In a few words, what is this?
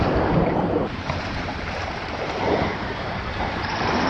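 wind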